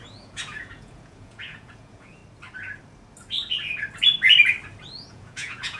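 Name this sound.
bulbul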